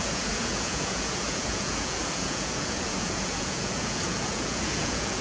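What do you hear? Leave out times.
Steady, even hiss-like background noise with no distinct sounds standing out.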